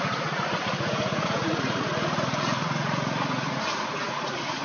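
A motor running steadily under a constant hiss, its low hum fading out about four seconds in.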